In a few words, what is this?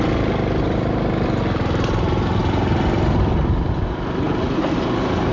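wind noise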